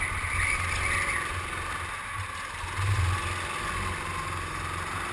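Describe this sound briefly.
Onboard sound of a racing go-kart's motor running at speed, a steady low rumble whose pitch shifts up and down through the lap.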